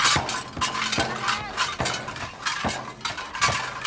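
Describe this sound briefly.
Nanai shaman's large frame drum beaten with a beater in a fast, uneven rhythm, with bright metallic jingling throughout.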